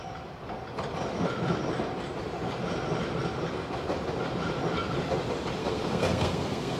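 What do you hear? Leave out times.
A yellow JR 115-series electric train passing close by. It grows louder, its wheels click rapidly over the rail joints at its loudest, and it fades as it moves away.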